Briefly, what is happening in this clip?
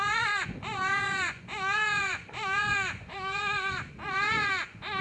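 Jackrabbit Deluxe predator hand call blown in a series of wailing, crying notes that imitate a jackrabbit in distress to lure in a coyote.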